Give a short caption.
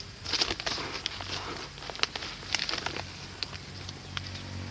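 Granular organic fertilizer poured and scattered by hand into a box.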